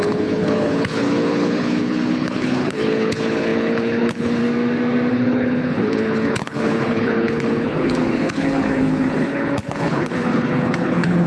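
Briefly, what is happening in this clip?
GT race car engines accelerating on the circuit, several at once, each note climbing and stepping back down through upshifts, with repeated firework bangs and crackles over them.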